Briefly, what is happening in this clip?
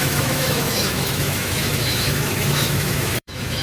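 Water falling and splashing steadily down an artificial rock waterfall.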